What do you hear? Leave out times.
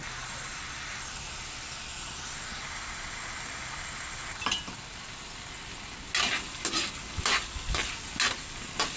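Diced potatoes frying in oil in a wok.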